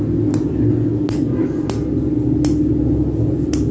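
Small magnetic balls (buckyball-type magnet beads) clicking as they snap onto one another: about five sharp separate clicks, one a little over a second in much louder than the rest.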